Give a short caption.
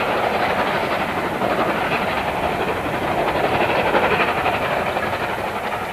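Steam locomotive hauling a passenger train past, its exhaust and the rumble of the coaches' wheels on the track, growing fainter as the train draws away.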